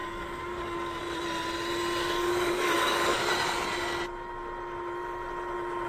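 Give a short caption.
RC4WD Ford Raptor scale truck's electric motor and drivetrain whining as it drives over gravel.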